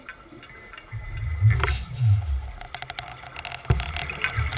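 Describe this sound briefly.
Seacraft diver propulsion vehicle's electric motor heard underwater.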